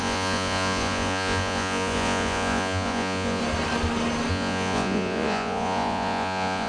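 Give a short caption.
CNC machine-shop running noise: a steady mechanical hum with several steady tones over a low rumble, and a few low bumps.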